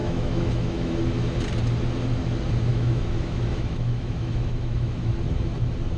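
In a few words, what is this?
turboprop engine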